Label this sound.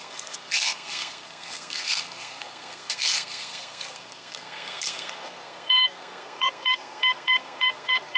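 metal detector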